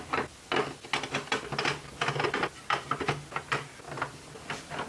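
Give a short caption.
Small plastic HO scale model shipping containers clicking and knocking against each other as they are stacked by hand.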